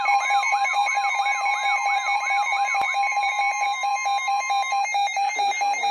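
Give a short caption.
Several NOAA weather alert radios sounding their warning alarms at once.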